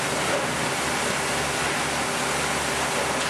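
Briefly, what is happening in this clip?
Dreher S 34/52 SRV plastic granulator (cutting mill) grinding a plastic purge lump, a loud steady grinding rush from its rotor knives chopping the material under heavy load.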